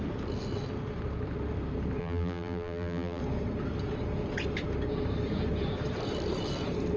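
Boat engine idling: a steady low drone with a constant hum in it, and a few faint ticks over the top.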